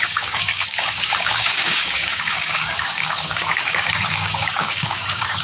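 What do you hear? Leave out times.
Yam and hilsa fish curry bubbling in a metal wok.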